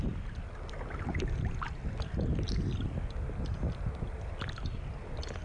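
Small waves lapping and sloshing against a waterproof GoPro held at the waterline, with a steady low rumble of water and wind on the housing and scattered small splashes and ticks.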